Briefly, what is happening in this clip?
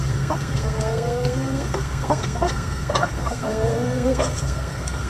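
Domestic hens clucking: two drawn-out, slightly rising calls with a few short clucks and sharp clicks between them, over a low steady hum.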